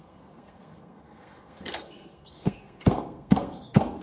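Sharp knocks on timber boarding as it is fixed up under the eaves: a quick run of about five in under two seconds, in the second half.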